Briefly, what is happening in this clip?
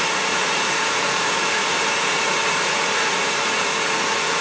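A few knocks and clatters.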